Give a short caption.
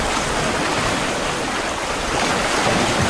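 Sea surf breaking on a shore.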